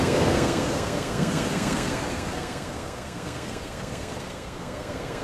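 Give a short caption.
Steady rushing wind, fading gradually.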